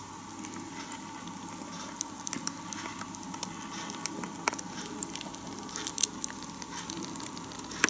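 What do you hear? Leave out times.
Achatina (giant African land snails) eating orange flesh: faint, incessant wet chomping, with scattered small clicks as they rasp at the fruit.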